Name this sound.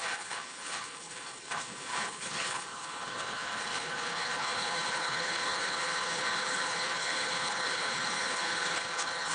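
toy motor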